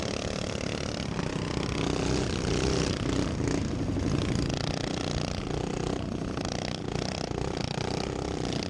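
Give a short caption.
Small engines of motorized barstool racers running at racing speed, their pitch rising and falling as the riders work the throttle.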